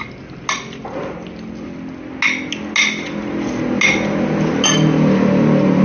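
Metal spoon clinking against a plate while eating: about five sharp clinks spread out, the loudest about two and a half seconds in.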